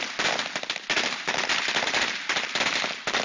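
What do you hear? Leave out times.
A long string of firecrackers going off on the pavement.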